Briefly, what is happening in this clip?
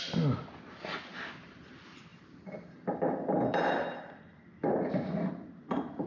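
Hammer striking a steel door hinge pin on a 1968 Chevelle, driving it into the hinge with about a dozen irregular blows, some leaving a short metallic ring.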